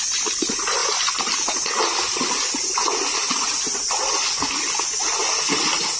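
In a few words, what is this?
wading splashes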